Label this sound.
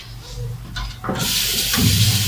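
water tap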